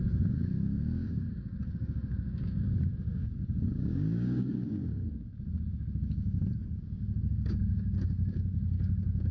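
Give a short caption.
A quad ATV's engine revs up and down repeatedly.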